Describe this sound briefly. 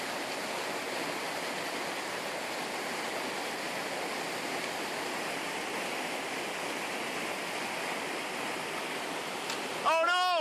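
Fast river current rushing steadily over shallows.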